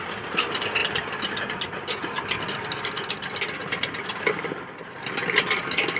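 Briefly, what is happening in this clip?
A row of prayer wheels being spun by hand one after another, turning on their mounts with a run of irregular clicks and rattles.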